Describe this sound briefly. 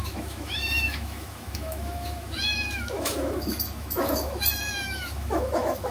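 Kittens meowing again and again, more than a dozen short high calls that rise and fall in pitch, with a few rougher, noisier cries among them, over a low steady hum. They are kittens calling to get through to their mother.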